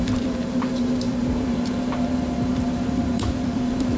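Small screws and frame parts handled by fingers on a carbon-fibre drone frame, making scattered light clicks and ticks, with one sharp click about three and a half seconds in, over a steady low hum.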